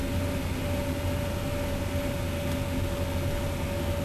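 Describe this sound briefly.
Car engine and road noise heard from inside the closed cabin while driving, a steady low rumble.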